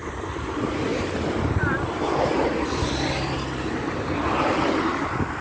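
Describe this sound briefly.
Wind buffeting the microphone in a steady low rumble, with cars going by on the road, their noise swelling and fading a few times.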